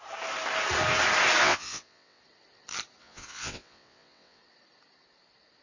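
A rush of noise that swells up and cuts off sharply after about two seconds, then two short scratchy scrapes, then a faint hiss with a thin high steady tone and quick, evenly spaced high chirps like crickets.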